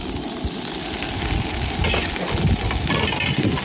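Oil sizzling in a hot frying pan on a two-burner camp stove, with a few metallic clinks and clatters of cookware and utensils between two and three and a half seconds in.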